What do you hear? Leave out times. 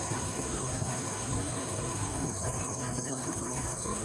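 Steady electrical hum with constant faint high whines from a powered-up Unisign UV 4000 vertical machining centre standing idle, its spindle not turning.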